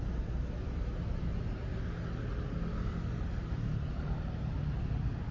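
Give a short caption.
Steady city road traffic.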